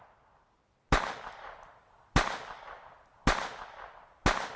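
Colt 1908 Vest Pocket pistol firing .25 ACP, four shots about a second apart, each followed by a short fading echo. The pistol is cycling and feeding each round.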